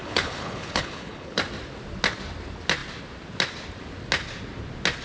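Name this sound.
knocking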